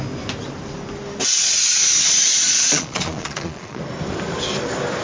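Pneumatic doors of a bus opening at a stop: a loud hiss of released air lasting about a second and a half, then a few sharp clunks as the door panels move.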